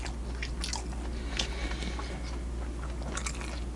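Close-miked chewing of a mouthful of chive pancake (buchujeon): scattered soft, wet mouth clicks and smacks, a few a second, over a steady low electrical hum.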